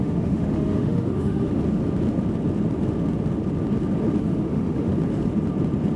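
Steady cabin noise inside an Airbus A319 moving slowly on the ground: an even low rumble from the engines and rolling airframe, with a faint steady whine above it.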